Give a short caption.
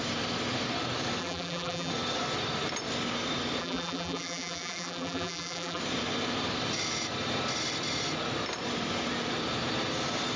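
Mattison surface grinder's segmented wheel grinding steel parts under coolant: a loud, steady grinding hiss, with occasional small clicks.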